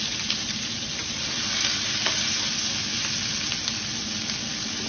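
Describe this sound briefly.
Food sizzling in hot oil in a nonstick wok, with a wooden spatula scraping and tapping against the pan as stuffed tofu puffs and wood ear mushrooms are stir-fried.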